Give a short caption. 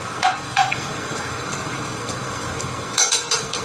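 A spoon stirring sliced onion in oil in an earthenware pot, knocking and scraping against the pot in clusters of clicks.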